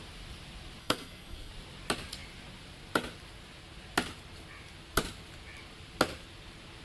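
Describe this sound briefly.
Wood chopping.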